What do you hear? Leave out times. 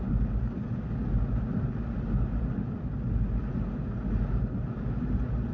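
Heavy rain with big drops pelting a car's roof and windshield, heard from inside the car, as a steady dense hiss with a deep rumble under it, along with gusting wind.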